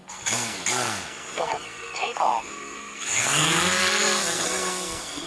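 DJI Mavic Pro quadcopter's propellers spinning up for a hand launch: a whirring whine that rises and falls twice briefly, then climbs loudly about two and a half seconds in as the drone lifts off and slowly drops in pitch.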